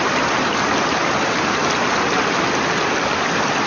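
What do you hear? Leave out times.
River water flowing steadily as a continuous wash of noise.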